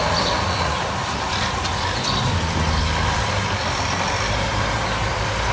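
Tractor engine running, a steady low drone.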